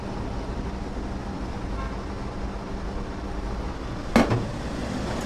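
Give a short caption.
Metal clinks and knocks as raw pork belly is pushed onto a long steel roasting spit over a stainless-steel sink, about seven of them spread out.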